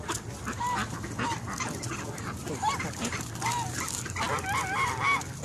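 Geese and ducks calling in short, scattered calls that come thicker near the end, with a plastic bag rustling.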